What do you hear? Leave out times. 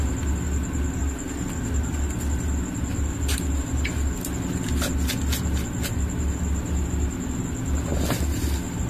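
Steady low mechanical rumble.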